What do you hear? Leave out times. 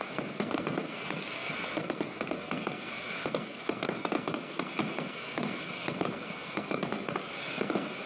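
Fireworks display in a continuous barrage.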